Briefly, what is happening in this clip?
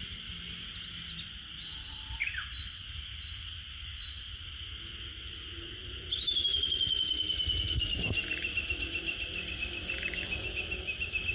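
Outdoor rural ambience: wild birds calling in short chirping bursts.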